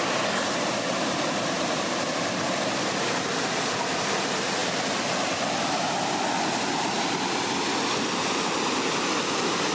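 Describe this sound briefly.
Mountain stream rushing over small rocky cascades: a steady, loud rush of white water.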